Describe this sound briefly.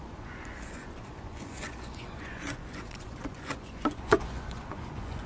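A knife blade working at a joint between wooden poles gives a handful of sharp clicks and snicks.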